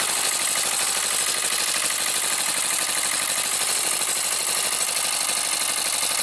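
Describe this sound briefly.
Greaves 6.5 hp single-cylinder diesel engine running steadily.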